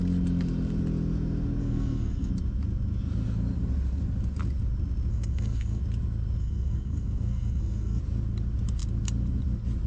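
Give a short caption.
Turbocharged VQ35DE V6 of an Infiniti G35 coupe heard from inside the cabin, running at low revs with a steady deep drone as the car creeps along. Light clicks and rattles come through on top.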